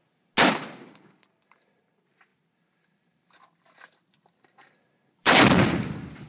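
A single sharp gunshot about half a second in. About five seconds later a 4 lb Tannerite exploding target detonates in a much deeper blast that fades away over a second and a half.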